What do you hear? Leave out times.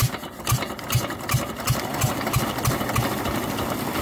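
Field Marshal 8 HP single-cylinder diesel engine being hand-cranked.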